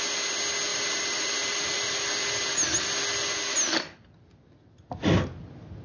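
Cordless drill spinning at speed while drilling holes for connector pins in the whirligig figure's cut-out arm. The whine dips briefly about three seconds in, then the drill stops about a second later. A short knock follows about a second after that.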